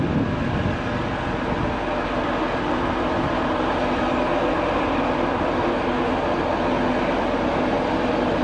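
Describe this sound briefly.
InterCity 225 electric train creeping into a platform.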